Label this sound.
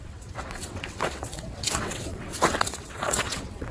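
footsteps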